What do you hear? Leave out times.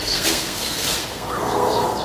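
Small birds chirping in short, high, falling notes, with dry rustling of leafy browse and hay as an African elephant calf feeds with her trunk.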